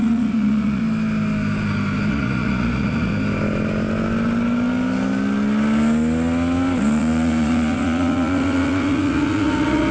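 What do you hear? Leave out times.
A 2012 Triumph Daytona 675R's inline three-cylinder engine at race-track speed.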